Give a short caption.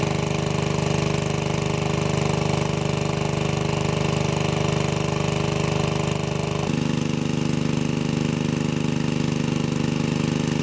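Small gasoline water-pump engine running steadily at a constant speed, with the rush of its water jet spraying from the outlet. Its engine note changes abruptly a few times.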